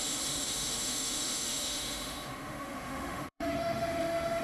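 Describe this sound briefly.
CNC lathe cutting a ductile iron roll with a carbide insert: steady machining noise with a high, even whine.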